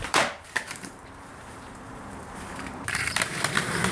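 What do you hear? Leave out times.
Skateboard rolling on concrete, broken by many sharp clacks and knocks of the deck and wheels hitting the ground and a wooden box during tricks.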